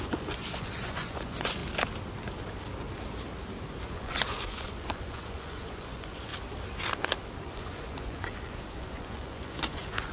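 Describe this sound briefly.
Pages of a spiral-bound paper notebook being turned and handled: a few short, crisp rustles and flicks at irregular intervals.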